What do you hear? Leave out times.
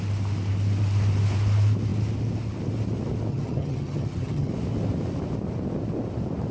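Heavy wind buffeting the microphone over open water.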